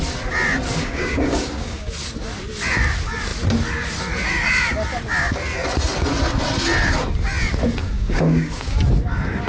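Several crows cawing over and over, with soft knocks and scrapes of a wooden rolling pin working flatbread dough and one louder thump about eight seconds in.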